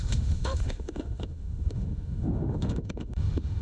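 Wind buffeting the microphone, a steady low rumble, with a few short clicks and knocks scattered through it, several close together about three seconds in.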